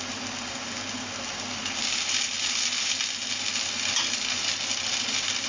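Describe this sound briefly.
Daikon steaks frying in an oil-filled pan.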